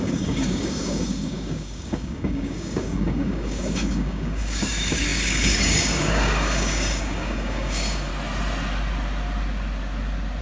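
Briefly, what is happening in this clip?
InterCity 125 high-speed diesel train pulling away: Mark 3 coaches roll past with a heavy rumble and clattering, squealing wheels.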